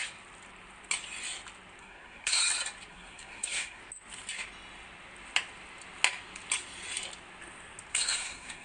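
A metal spatula scraping and clinking against an aluminium kadai as cooked rice is stirred and turned over, in irregular scrapes with a few sharper knocks.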